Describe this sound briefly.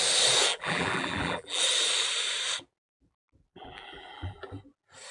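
A person breathing hard and noisily through the mouth.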